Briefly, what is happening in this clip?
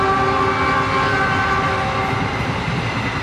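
An express passenger train behind a diesel locomotive approaches, its engine hum building.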